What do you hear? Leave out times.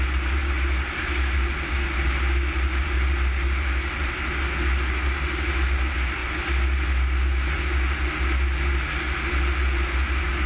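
Light propeller airplane in flight: steady engine and propeller drone mixed with heavy wind rushing and buffeting over the outside-mounted camera's microphone, with no change throughout.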